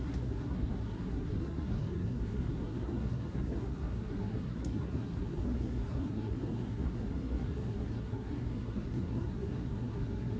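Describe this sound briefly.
Airliner cabin noise from a window seat of an Airbus A321neo on approach: its Pratt & Whitney PW1100G geared turbofan engines and the airflow make a steady low rumble.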